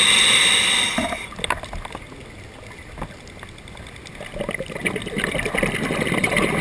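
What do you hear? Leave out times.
Scuba diver breathing through a regulator underwater.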